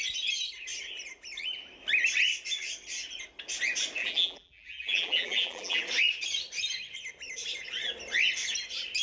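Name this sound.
cockatiel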